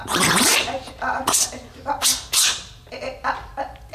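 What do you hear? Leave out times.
Improvising human voices making wordless sounds: a string of short breathy hisses and puffs.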